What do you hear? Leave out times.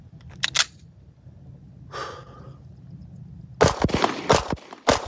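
Walther PPS M2 9mm pistol.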